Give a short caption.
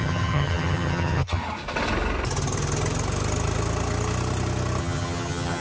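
Engine running steadily with a deep, even throb.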